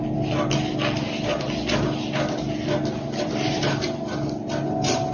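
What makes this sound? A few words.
scissors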